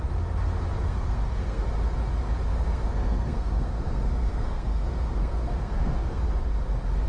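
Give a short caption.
A car driving on city streets: a steady low rumble of engine and road noise.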